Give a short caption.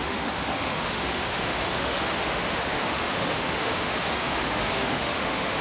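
Whitewater of Johnston Creek rushing through the narrow rock canyon below.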